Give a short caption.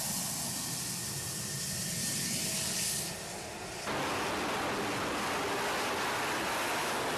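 Fighter jet engines: first a steady jet roar with a high whine from an F-16 on the runway.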